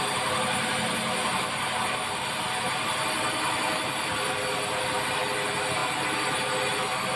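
Sawmill band saw running with a steady mechanical drone and faint steady hum.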